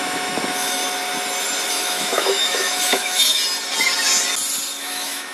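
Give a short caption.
Pine workpieces being handled and knocked against a wooden workbench over a steady hum.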